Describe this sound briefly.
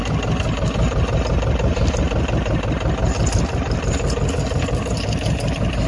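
Fishing boat's engine running steadily at close range, with an even, rapid low pulse.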